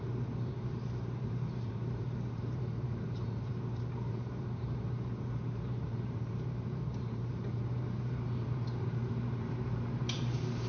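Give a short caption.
A steady low hum runs under a few faint clicks of a knife paring a chayote.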